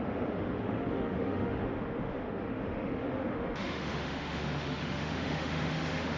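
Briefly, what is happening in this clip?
A car on the move: steady engine and road noise with a low hum.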